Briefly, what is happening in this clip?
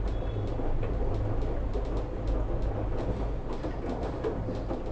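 LG FHT1208SWL direct-drive front-load washing machine tumbling its laundry load in rinse water: an even churning, sloshing noise.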